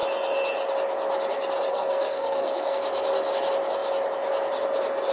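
Pencil scratching on paper in quick, rapid back-and-forth shading strokes, pausing briefly near the end, over a steady hum.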